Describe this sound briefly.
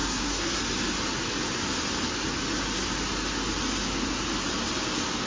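Steady hum and whir of running machinery with fans, unchanging throughout, with a few faint ticks.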